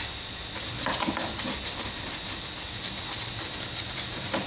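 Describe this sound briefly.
A paintbrush scrubbing a watery grey paint wash onto moulded model rock, a dry scratchy rubbing of bristles on the rough surface. It goes in spells.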